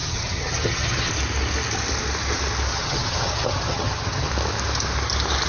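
Thin-sliced cassava (tapioca) chips dropped by hand into hot sesame oil in a wok, the oil sizzling and bubbling hard with scattered crackles. The sizzle jumps up just after the start as the first slices hit the oil.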